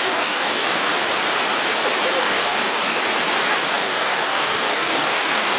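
Waterfall rushing: a steady, even hiss of falling water, brightest in the high range, that never lets up.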